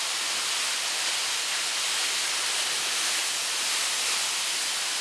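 Typhoon Haiyan's wind, driving rain and storm-surge water rushing past, making an even, unbroken rushing hiss at a steady level.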